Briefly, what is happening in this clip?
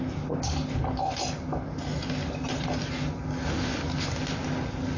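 A child gulping water from a cup, with small swallowing sounds.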